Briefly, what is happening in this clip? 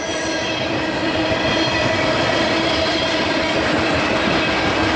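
Norfolk Southern intermodal freight train rolling past close by, its trailer-carrying flatcars making a continuous loud rumble and clatter of steel wheels on rail. Steady high squealing tones from the wheels ring over the top.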